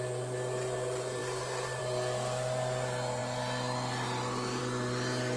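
Steady mechanical hum, a low drone with several steady higher tones over it, unchanging throughout.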